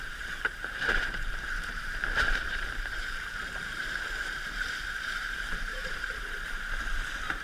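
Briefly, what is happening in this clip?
Water rushing past an RS100 sailing dinghy's hull as it sails through chop, with wind buffeting the microphone.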